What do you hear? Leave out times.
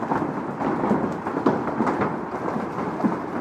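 Hailstorm: hailstones pelting down on the street and the cars parked along it, a loud, steady clatter of countless small impacts.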